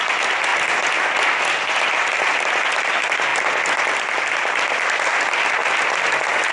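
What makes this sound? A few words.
applause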